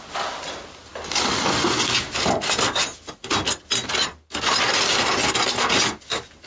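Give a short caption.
Scrap steel offcuts, including pieces of saw blade, scraping and clinking against each other and a metal tray as a gloved hand rummages through them, in irregular bursts with short pauses.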